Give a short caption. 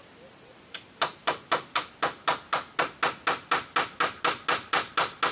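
Small hammer driving a nail through split-bamboo roofing into the timber frame: a few single taps.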